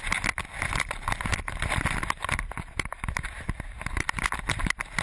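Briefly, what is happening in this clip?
Loud handling noise from a GoPro camera in its housing strapped to a dog playing in snow.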